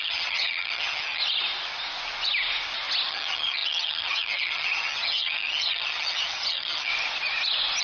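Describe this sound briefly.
Wild birds chirping and singing outdoors, many short calls one after another, over a steady background noise.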